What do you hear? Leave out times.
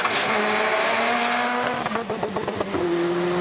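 Hill-climb race cars accelerating hard up the course, engines revving high and rising and falling through gear changes, with sharp exhaust backfire bangs. Several separate passes, each cut off suddenly.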